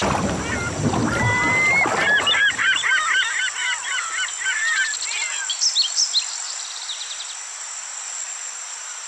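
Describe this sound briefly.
Outdoor bird ambience.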